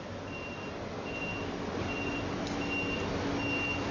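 A vehicle's backup alarm beeping steadily, a high beep a little more than once a second, over a steady engine rumble; a low hum joins about halfway through.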